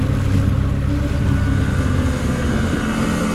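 A motor vehicle running steadily at speed: a constant low engine rumble with rushing wind and travel noise.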